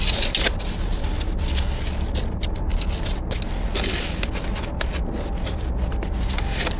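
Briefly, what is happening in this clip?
A trowel scraping and tapping as wet cement mortar is packed into a mould against a thin metal cylinder.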